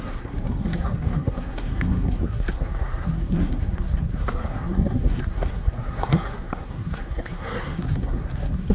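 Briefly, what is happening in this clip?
Kayak paddling: the paddle blades dipping into the water on alternate sides in a regular stroke rhythm, with splashes and drips off the blades and wind rumbling on the microphone.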